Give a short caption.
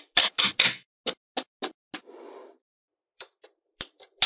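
Small magnetic balls clicking and snapping together as rows and grids of them are pressed into place: quick clusters of sharp clicks with short pauses, and a few softer rattling patches in between.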